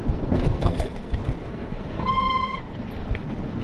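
Hardtail mountain bike rattling and clattering as it rolls over a rocky, wet trail on a descent, with many small knocks from the frame and chain. About halfway through, a brief steady squeal sounds for about half a second.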